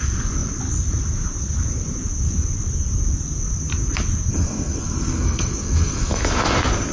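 Steady high-pitched insect trill from the woods. A sharp snap about halfway through and a few crunching footsteps in dry leaves near the end.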